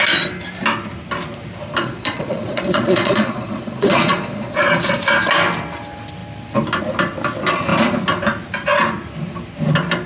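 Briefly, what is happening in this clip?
Heavy steel door of a Gardall depository safe being worked back and forth on its stiff, rusted hinges: irregular metallic scraping, creaking and knocks as the binding hinge slowly gives.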